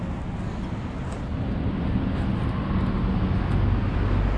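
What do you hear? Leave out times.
Street traffic.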